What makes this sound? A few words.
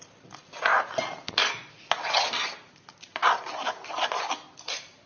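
spoon stirring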